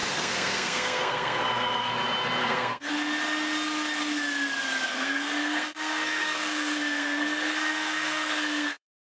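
Floor sanding machines running on a hardwood floor: a steady motor hum for about three seconds, then an edge sander grinding off the old finish along the floor edges, its motor whine wavering slightly. The sound breaks off briefly twice and stops abruptly near the end.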